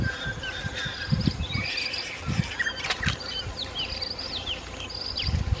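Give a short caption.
Small birds chirping throughout, with many short calls that rise and fall in pitch.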